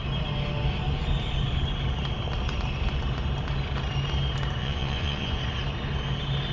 United States Minor Outlying Islands - Laysan albatross soundscape ...
Sand Island ... Midway Atoll ... soundscape ... laysan albatross ... white terns ... black noddy ... bonin petrels ... Sony ECM 959 one point stereo mic to Sony Minidisk ... background noise ...